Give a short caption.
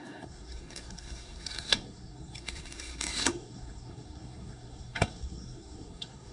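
Scattered clicks and taps of a plastic window bird feeder being handled and hung on its suction-cup mounts on the glass, over a faint steady background.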